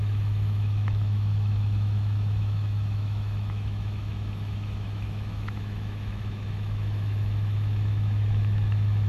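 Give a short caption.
Twin turboprop engines and propellers of a CASA NC-212-200 Aviocar heard from inside the cockpit: a steady drone with a strong low hum that slowly swells and fades a few times. A few faint clicks sound over it.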